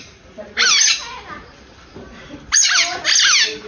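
Porcupines giving short, high-pitched squeaky calls: a brief one at the start, one about a second in, and two close together near the end.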